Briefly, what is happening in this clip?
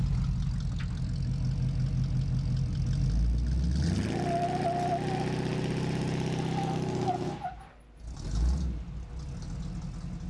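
Chevrolet squarebody pickup's engine running at low revs behind the truck.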